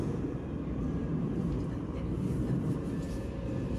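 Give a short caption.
Steady low rumble of a subway train car running, heard from inside the car.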